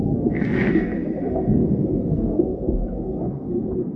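Low, dense underwater ambience, with a brief whoosh about half a second in.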